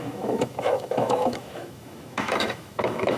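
Brief, irregular clicks and rustles of handling at a sewing machine and the quilt pieces under its foot, in four or five separate short bursts with quiet gaps between them.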